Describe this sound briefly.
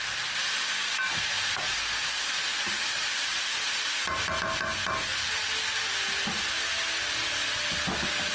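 Sliced onions, bell peppers and garlic sizzling steadily as they stir-fry in a pan.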